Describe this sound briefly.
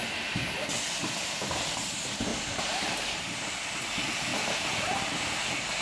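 Automated pneumatic pick-and-place machinery running: a steady air hiss with many small clicks and clacks from its grippers and actuators.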